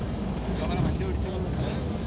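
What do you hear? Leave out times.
Engine of an open-sided ranch vehicle running as it drives along.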